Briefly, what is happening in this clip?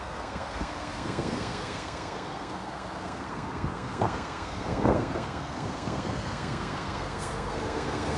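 Heavy tipper lorry passing below, its engine and tyres over steady road traffic noise.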